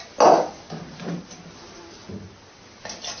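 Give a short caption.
Plastic measuring beaker being rinsed out with water: two spells of splashing water and several sharp knocks and clinks as the beaker is handled.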